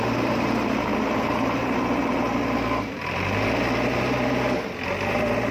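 Steady engine-like drone of a small motor, with two short dips, about three seconds in and near five seconds.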